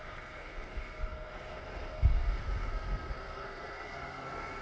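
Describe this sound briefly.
Electric motor and gear drivetrain of a 1/10-scale RC crawler whining steadily as it drives.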